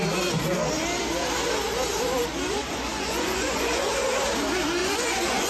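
Several radio-controlled off-road racing buggies running on a dirt track, their motors rising and falling in pitch over and over as they accelerate and slow through the corners.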